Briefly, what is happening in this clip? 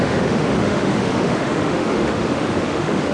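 Sea surf breaking on a sandy beach.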